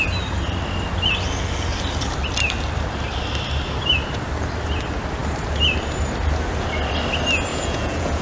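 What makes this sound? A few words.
bird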